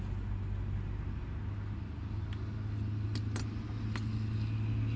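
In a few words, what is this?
vehicle engine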